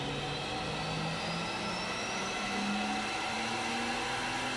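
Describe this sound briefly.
Turbocharged 2JZ-GE inline-six in a Lexus IS300 making a full-throttle pull on a chassis dyno.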